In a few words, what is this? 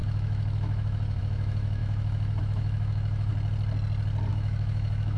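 car engine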